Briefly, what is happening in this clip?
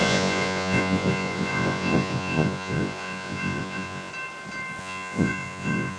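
Passing track geometry train receding, its low rumble and irregular wheel clatter fading.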